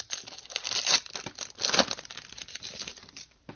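Foil wrapper of a Topps Star Wars Galactic Files trading-card pack being torn open and crinkled by hand: a string of irregular crackles that stops about three seconds in.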